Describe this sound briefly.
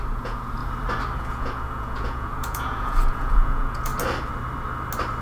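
Scattered light clicks of a computer keyboard and mouse over a steady low hum.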